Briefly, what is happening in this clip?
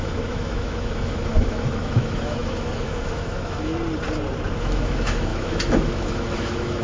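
A vehicle engine idling with a steady hum, under background voices and scattered clicks and knocks.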